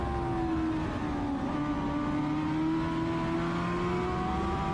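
Dwarf race car engine running at speed; its pitch sags over the first two seconds as it eases off, then climbs steadily as it accelerates again.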